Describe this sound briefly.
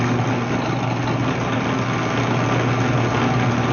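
Electric dough roller (dough sheeter) running with a loud, steady hum as a lump of bun dough is fed between its rollers.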